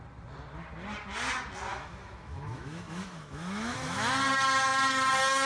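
Two-stroke mountain snowmobile engine. It blips unevenly at lower revs, then revs up sharply about four seconds in and holds high revs at full throttle.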